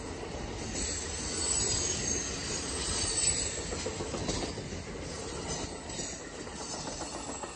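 Amtrak passenger cars rolling past at speed close by: a steady rush and rumble of steel wheels on rail, with irregular clicks over the rail joints. The sound drops off near the end as the last car passes.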